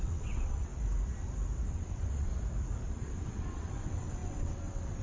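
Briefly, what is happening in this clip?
Steady outdoor city din, mostly a low rumble like distant traffic.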